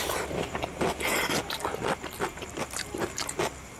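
Close-miked eating: wet chewing, lip smacks and bites of pork curry and rice, with a crunch from a bite of raw cucumber at the start. The small clicks come irregularly and grow quieter near the end.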